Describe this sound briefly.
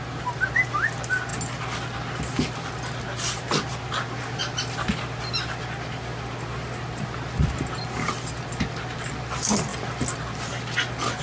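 A golden retriever and a puppy play-wrestling: scattered clicks and scuffles.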